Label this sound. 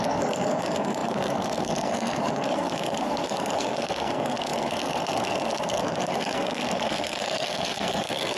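campfire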